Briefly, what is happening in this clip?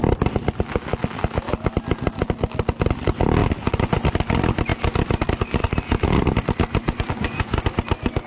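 Fireworks tubes firing at close range: a rapid, nonstop barrage of launch bangs and pops that starts suddenly.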